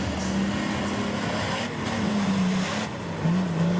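Off-road SUV's engine running under load in mud, held at fairly steady revs, then revved up and down in a few quick blips near the end.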